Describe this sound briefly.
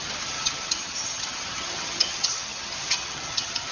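Hand-operated banding tool tensioning stainless steel strapping around a pipe: short metallic clicks and ticks at irregular intervals from the tool and strap, over a steady hiss.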